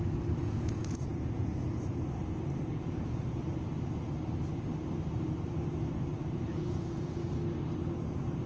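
Steady engine and airframe noise inside the cabin of a Boeing 777-300ER taxiing at low thrust, its GE90 engines giving a constant rumble with a steady hum. A couple of faint clicks come about a second in.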